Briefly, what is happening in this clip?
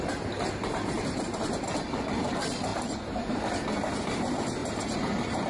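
Pakistan Railways passenger coaches rolling past at close range, their wheels clattering steadily over the rail joints.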